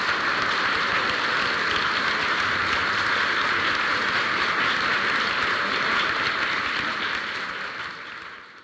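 A live audience applauding, a steady dense clapping that fades out over the last two seconds or so.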